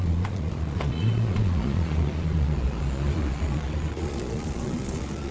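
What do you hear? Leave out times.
Steady low rumble of outdoor street noise with a faint crackle and scattered clicks of parathas frying in butter on a large iron griddle.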